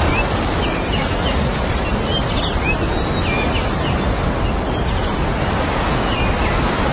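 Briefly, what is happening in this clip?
Outdoor wildlife ambience.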